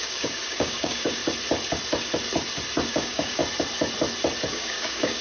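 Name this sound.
knife chopping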